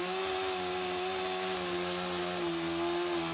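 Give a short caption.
Stihl two-stroke chainsaw cutting through a fallen tree limb at full throttle, its pitch wavering under load.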